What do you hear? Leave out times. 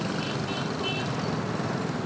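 Steady din of many small engines running together under the bustle of a crowd.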